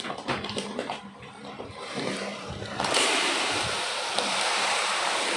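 Plastic bag of cat litter crinkling as it is handled. About three seconds in, litter granules start pouring from the bag into a plastic litter box with a steady hiss.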